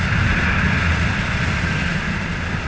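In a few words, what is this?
wind noise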